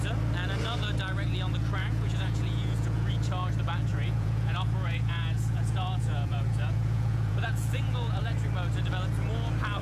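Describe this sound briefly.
A car engine idling with a steady, unchanging low hum, under the chatter of people talking around it.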